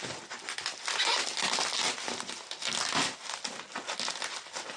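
Plastic bubble wrap crinkling and rustling as hands pull and fold it off a framed picture, in uneven spells, loudest around the middle.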